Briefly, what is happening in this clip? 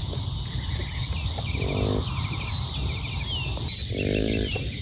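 Cattle calling.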